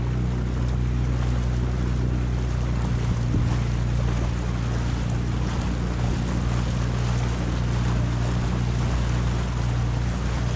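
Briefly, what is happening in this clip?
A motorboat engine running steadily, with wind buffeting the microphone.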